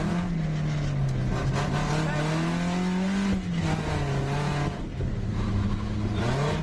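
Rally car engine heard from inside the cabin, revved hard through the gears. The pitch climbs for a couple of seconds, drops sharply about three and a half seconds in, stays low, then climbs again near the end, over steady tyre and road noise.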